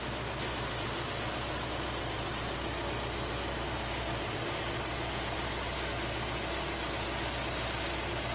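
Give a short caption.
1966 Ford Mustang GT's 289 cubic-inch A-code four-barrel V8 idling steadily.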